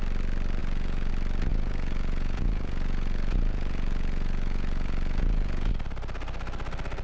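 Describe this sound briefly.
Car-audio bass demo through a wall of twelve Crossfire XSV2 15-inch subwoofers, heard from inside the vehicle's cabin at extreme level.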